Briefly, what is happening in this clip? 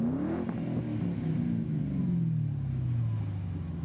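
2005 Ford Mustang GT's 4.6-litre V8 running through a Magnaflow cat-back exhaust with race mufflers.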